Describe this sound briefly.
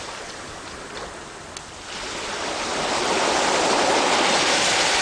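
Sea waves washing onto a beach.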